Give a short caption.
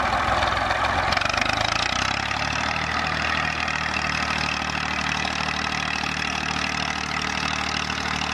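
Massey Ferguson tractor's diesel engine running steadily under load as it tows a sand-laden trolley through soft wet sand.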